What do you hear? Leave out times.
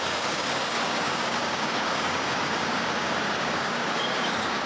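A diesel-hauled passenger train rolling past, its trailing locomotive and wheels on the rails.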